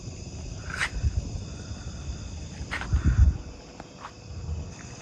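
Steady high chirring of night insects, crickets, with a few soft clicks and a low bump about two and a half seconds in.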